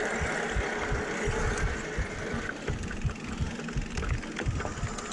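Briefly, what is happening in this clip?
Cannondale Moterra 2 electric mountain bike ridden along a dirt trail: tyres rolling and crunching over the dirt and the drive motor running, with wind rumbling on the microphone.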